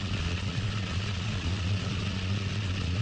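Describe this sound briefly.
Toyota MR-S's 1.8-litre 1ZZ-FE four-cylinder engine on its stock exhaust, running hard at track speed, mixed with heavy wind and road noise in the open cockpit.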